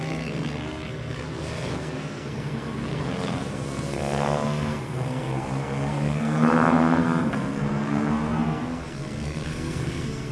Soundscapes > Other
Supermoto Polish Championship - May 2025 - vol.2 - Racing Circuit "Slomczyn"
bikes, engine, moto, motorbikes, motorcycles, race, racetrack, racing, supermoto, warszawa